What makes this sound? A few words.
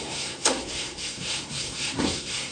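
scraping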